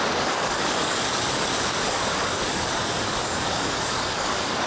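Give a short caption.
Wind rushing over a camera mounted on an RC glider in flight, a loud steady hiss.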